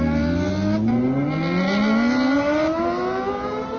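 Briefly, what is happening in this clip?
Kawasaki ZX-25R's 250 cc inline-four with an aftermarket exhaust accelerating hard, its pitch climbing through the gears with brief dips at the shifts.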